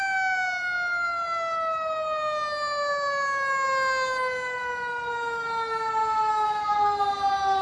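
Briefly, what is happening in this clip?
Fire engine siren.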